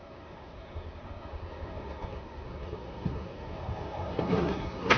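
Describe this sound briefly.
Meitetsu electric express trains passing through a station at speed.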